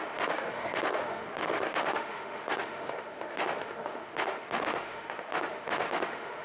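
Aerial fireworks going off in a fast, irregular string of sharp bangs, two or three a second, each followed by a short echo.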